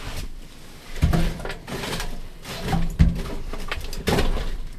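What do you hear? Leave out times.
Split firewood being pushed into the firebox of a small stainless steel wood stove: a string of knocks, clunks and scrapes of wood against the steel.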